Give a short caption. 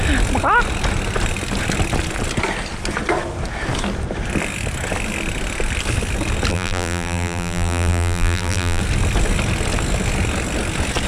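Mountain bike ridden fast along a dirt forest singletrack, heard from the bike: a steady low rumble of wind and tyre noise, with scattered rattles and clicks from the bike over the bumps.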